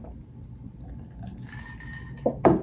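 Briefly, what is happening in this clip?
Close-miked gulping and swallowing of an iced drink from a glass, with small mouth and liquid sounds and ice clinking.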